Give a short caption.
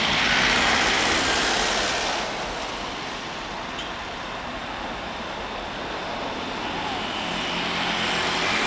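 Airbus A330 airliner's twin jet engines at takeoff thrust during the takeoff roll and climb-out.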